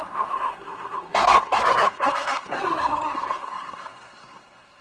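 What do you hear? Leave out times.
Jack Russell terrier yipping and whining in several short bursts.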